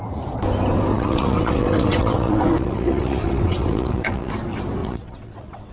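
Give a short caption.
A small boat's motor running steadily with water and wind noise.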